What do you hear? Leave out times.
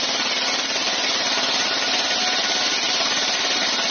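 Engine-driven sawmill circular saw rip-cutting boards lengthwise.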